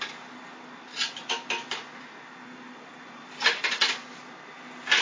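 Hand tool working the end of a sheet-metal dryer duct pipe to shrink it for a fit, making crisp metallic clicks and crunches in about five short clusters.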